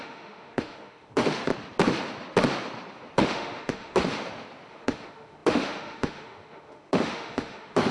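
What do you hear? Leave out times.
Kombi-1 fireworks battery (a multi-shot consumer cake) firing shot after shot, each shot a sharp bang trailed by crackling.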